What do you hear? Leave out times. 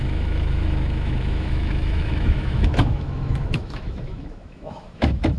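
Small Honda four-stroke outboard idling steadily.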